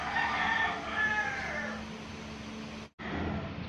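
A rooster crowing once, a call of about two seconds that falls in pitch near its end, over a steady low hum.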